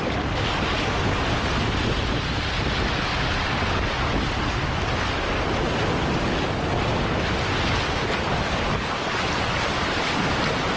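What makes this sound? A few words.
surf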